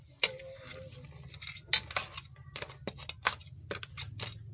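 A utensil knocking and scraping against a metal cooking pan while shrimp and crabs are stirred in their boiling liquid: a run of sharp irregular clicks and clatters, the first followed by a short ring.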